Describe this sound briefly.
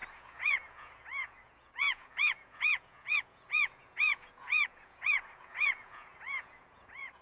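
Northern mockingbird singing.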